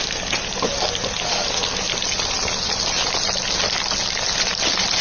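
Whole cauliflower deep-frying in very hot oil in a pan over a wood fire: a faint, steady sizzle and bubbling with small crackles.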